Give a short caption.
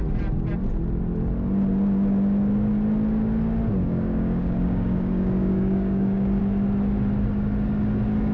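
Car engine and road noise heard from inside the cabin at track speed, the engine note stepping up and down with gear changes and rising under acceleration.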